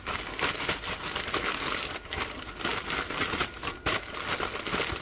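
Plastic zip-top bag crinkling and rustling as it is handled to coat chicken pieces in seasoning, with many short irregular crackles.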